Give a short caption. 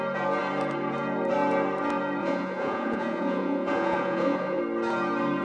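Church bells ringing.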